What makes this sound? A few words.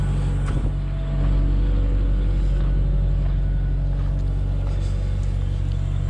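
engine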